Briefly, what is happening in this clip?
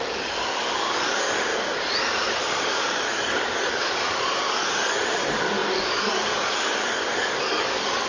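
Several 1/10-scale RC race trucks' motors whining together, the pitch rising and falling over and over as they speed down the straights and slow for the turns.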